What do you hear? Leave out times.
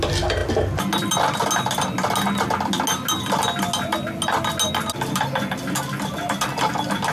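Dried turkey berries (sundakkai vathal) being stirred in a small steel pan with a little oil.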